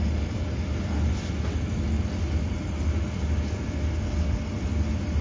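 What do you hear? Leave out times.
Diesel engine of a stopped passenger train idling: a steady low hum with a faint steady whine above it.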